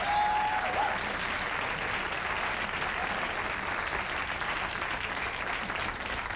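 Studio audience applauding, with a few voices calling out near the start; the applause eases off near the end.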